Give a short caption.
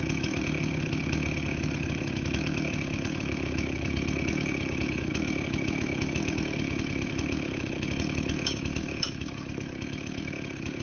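A chainsaw running at a steady speed.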